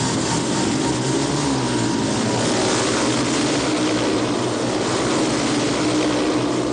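Speedway motorcycles' single-cylinder engines running together, a rasping drone whose pitch rises and falls as the throttles are worked.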